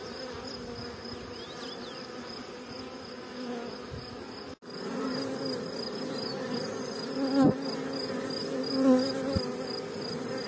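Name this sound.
bee swarm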